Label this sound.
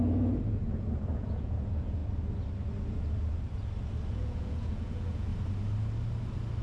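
motorcycle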